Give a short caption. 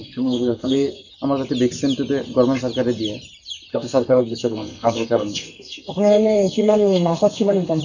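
Many farm chickens clucking and cheeping steadily in a poultry shed, under a man talking.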